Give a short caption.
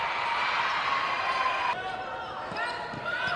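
Live basketball game sound in a gym: the ball bouncing on the hardwood, sneakers squeaking, and spectators' voices shouting and calling out over the hall noise.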